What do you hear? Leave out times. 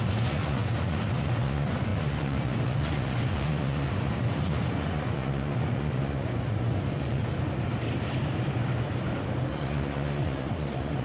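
Beyer-Garratt steam locomotive 6029 working a passenger train at speed.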